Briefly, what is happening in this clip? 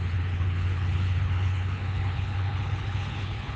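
Distant airliner engines running on the airport apron.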